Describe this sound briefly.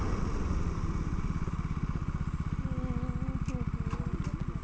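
Motorcycle engine running, heard from the rider's seat.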